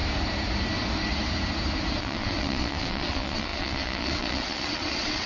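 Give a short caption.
Boeing 757-200's twin jet engines at takeoff thrust through the takeoff roll.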